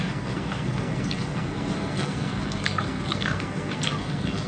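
A man chewing a mouthful of chole (spiced chickpea curry), with small clicks and scrapes of a metal spoon in the bowl, over a steady low hum.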